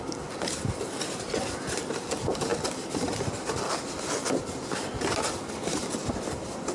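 Sheets of card and patterned paper rustling and tapping as they are handled and laid down on a pile, a few short sharp taps over a steady background hiss.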